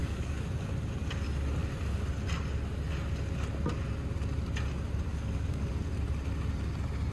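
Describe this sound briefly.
Concrete mixer truck's diesel engine running steadily as concrete slides down its chute, with scattered scrapes and clicks of hand tools working the wet concrete.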